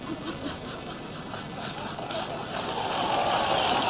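Audience applause with faint crowd voices, the clapping growing louder and fuller about three seconds in.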